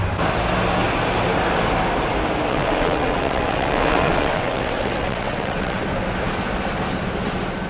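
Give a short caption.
Diesel buses pulling away and passing at a busy city bus stop over steady traffic noise.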